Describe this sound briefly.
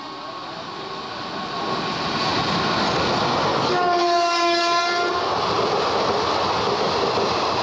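WAP-4 electric locomotive's horn sounding as the express approaches at speed.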